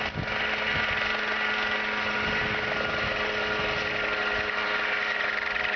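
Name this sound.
helicopter engine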